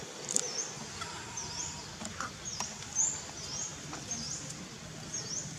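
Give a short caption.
Outdoor ambience.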